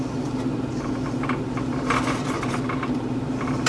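A wire whisk stirring thick almond-flour cookie dough in a stainless steel bowl: faint scrapes and light ticks, with a sharper click near the end, over a steady low hum.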